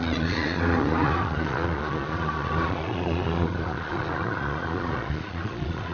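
Steady wind rush and rolling hum from a moving e-bike, with a faint steady whine that comes and goes.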